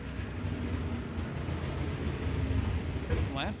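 IMCA Modified race cars' V8 engines running at low speed as the field circulates under a caution, a steady low rumble.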